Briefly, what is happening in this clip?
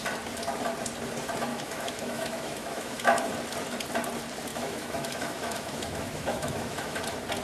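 Steady rain falling, an even hiss.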